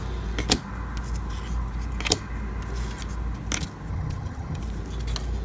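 Stack of paper baseball cards flipped through by hand: three crisp clicks of card edges snapping as single cards are slid off the stack, about a second and a half apart, with a weaker one near the end, over a faint low hum.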